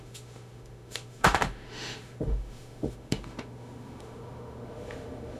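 Twine being cut with scissors: a sharp snip about a second in, then a few light handling clicks and a soft thump on the table.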